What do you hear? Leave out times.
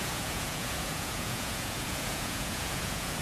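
Waterfall pouring close by: a loud, steady rush of falling water that does not change.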